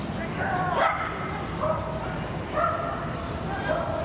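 A dog giving short, high-pitched barks, about five of them roughly a second apart.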